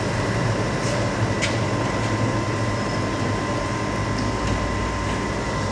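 Steady low machine hum with a thin, high steady whine over it, and a couple of light clicks about one and one and a half seconds in.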